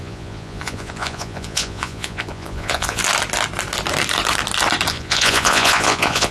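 Clear plastic sticker packet crinkling as it is opened by hand: scattered crackles that build into two longer stretches of crinkling, about two and a half seconds in and again just before the end, the second the loudest.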